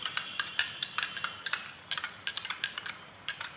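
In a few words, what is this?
ladle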